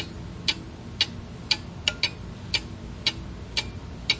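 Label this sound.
clock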